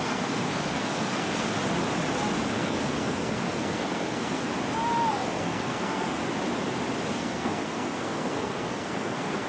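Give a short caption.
Whitewater rapids rushing steadily.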